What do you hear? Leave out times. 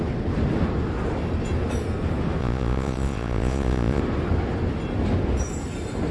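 Double-stack intermodal container cars rolling past on steel wheels, a steady, loud rumble of wheels on rail, with thin wheel squeal rising at times.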